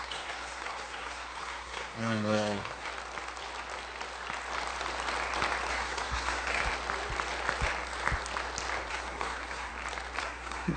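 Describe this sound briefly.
A church congregation applauding.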